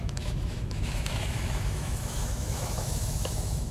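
Chart paper sliding into the paper holder of a resistance microdrill: faint rustling and rubbing of paper, with a few small clicks near the start.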